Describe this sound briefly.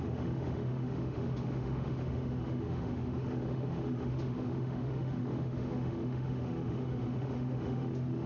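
ATR 42-600 turboprop engine and six-bladed propeller running at taxi power, heard inside the cabin: a steady, loud low drone with a faint high whine that comes and goes.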